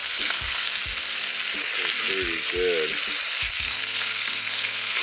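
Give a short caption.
Butter-seasoned trout fillets sizzling steadily in a hot skillet, with scattered light knocks and scrapes of a fork against the pan.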